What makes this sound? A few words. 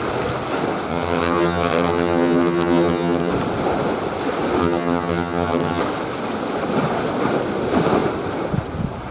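wind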